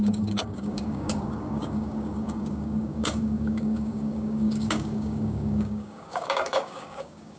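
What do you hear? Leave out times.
Metal street-lamp parts and glass panels handled and fitted together, with sharp clicks, knocks and a clatter of sheet metal.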